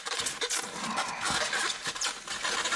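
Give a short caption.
Styrofoam packing insert scraping and squeaking against a cardboard box as it is handled and pushed into place.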